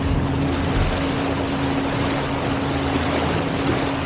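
Small electric boat under way, its motor humming at one steady pitch over a steady rushing noise.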